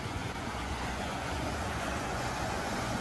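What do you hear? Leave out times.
Cargo truck driving on a gravel road toward the listener, its engine rumble slowly growing louder, over the steady rush of river rapids.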